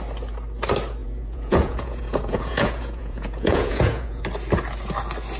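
Cardboard box being handled and opened: a string of about seven irregular knocks and taps as the box is laid down and its flaps are worked open, the loudest about four seconds in.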